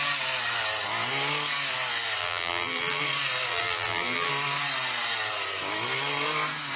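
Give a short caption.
Gas-powered brush cutter running at high throttle while cutting tall grass.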